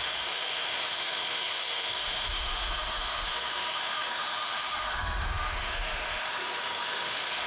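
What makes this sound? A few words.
wood lathe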